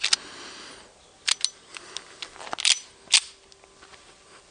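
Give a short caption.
Metal clicks and clacks of a Springfield 1911 .45 ACP pistol being loaded and readied to fire.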